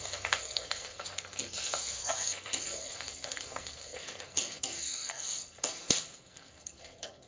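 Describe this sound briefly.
Whole spices sizzling in hot mustard oil in a kadai, stirred with a steel spatula that scrapes and clinks against the pan.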